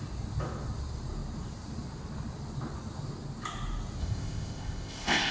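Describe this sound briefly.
Hand screwdriver working at a metal window frame: a few faint clicks and scrapes.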